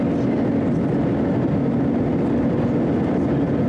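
Jet airliner's engines at climb power heard from a window seat inside the cabin: a loud, steady roar with a constant low hum.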